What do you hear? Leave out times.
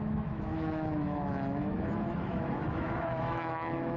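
Engines of several bilcross race cars revving hard around the track, their notes climbing and dropping in steps as they accelerate and change gear.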